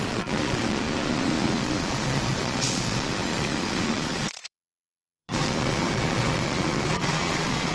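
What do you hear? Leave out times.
Heavy street traffic with a concrete mixer truck's diesel engine running as it drives past close by.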